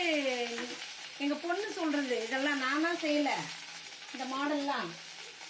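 Bell pepper and onion pieces frying in a stainless steel pan on a gas stove, with a steady sizzle. Over the sizzle a woman's voice sounds in three drawn-out phrases with a wavering pitch, not in clear words.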